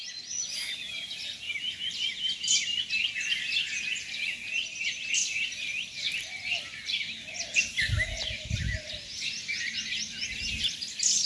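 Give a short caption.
A chorus of small birds chirping and trilling, a busy mix of quick high notes, with softer lower calls now and then.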